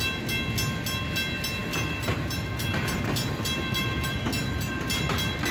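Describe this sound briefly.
Freight train cars rolling past at close range: a steady, even rumble of steel wheels on rail with rapid clicking, and a few faint steady high tones above it.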